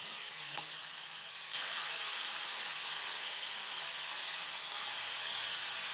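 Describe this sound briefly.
Grated carrots dropped into hot ghee in a kadhai.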